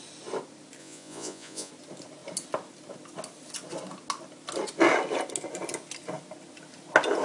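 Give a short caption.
Foil lid being peeled off a dessert pot and crumpled by hand.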